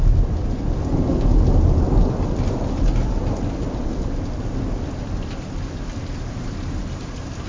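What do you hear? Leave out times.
Thunderstorm with steady rain.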